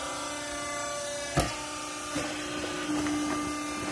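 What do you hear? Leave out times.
Hydraulic power unit of a vertical clothing baler running with a steady motor hum.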